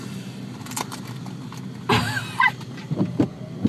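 Steady low noise inside a car, with a short, high-pitched muffled vocal sound from the groggy passenger a little after two seconds in, and a few faint clicks.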